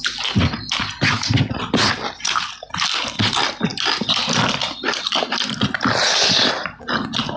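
Close-miked eating sounds: chewing, wet lip smacks and the squelch of rice and chicken being mixed and eaten by hand, in a quick irregular run of small clicks and soft thumps. One longer hissing noise comes about six seconds in.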